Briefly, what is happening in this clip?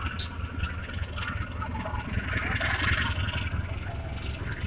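CC 201 diesel-electric locomotive pulling a departing passenger train, its engine running with a steady low drone.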